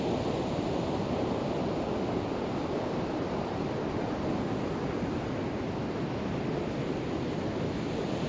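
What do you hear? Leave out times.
North Sea surf on a sandy beach: a steady rush of breaking waves, swelling a little now and then.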